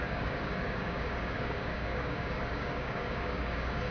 On the platform, Waiting for the train, Station broadcast messages, Binaural recordings, Zoom H4n+ Soundman OKM II